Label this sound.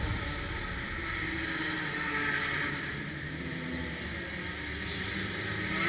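kart engine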